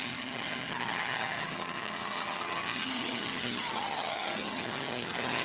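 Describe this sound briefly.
Heavy truck diesel engine with a straight-through exhaust, revving up and down several times.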